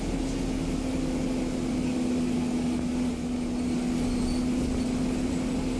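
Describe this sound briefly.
Inside an Alexander Dennis Enviro 200 MMC single-deck bus on the move: its engine and drivetrain give a steady drone.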